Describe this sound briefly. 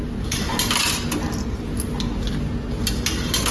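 100-yen coins fed one after another into the coin slot of a coin-operated clothes dryer, each dropping through the mechanism with a sharp metallic clink. A steady low hum runs underneath.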